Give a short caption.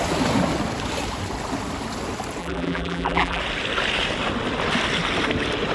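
Sea waves washing and splashing against the concrete tetrapods of a breakwater, with wind rumbling on the microphone.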